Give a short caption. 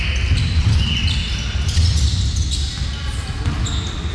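Live game sound of a basketball being dribbled on an indoor court, in a large echoing hall, with short high squeaks from players' shoes on the floor.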